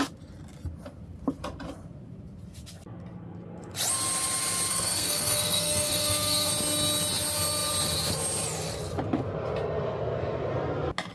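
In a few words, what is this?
drill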